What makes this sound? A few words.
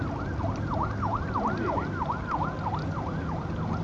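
siren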